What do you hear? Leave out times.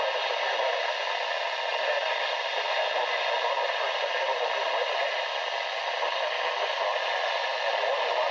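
Steady static hiss from a Midland weather alert radio's speaker, with no voice coming through.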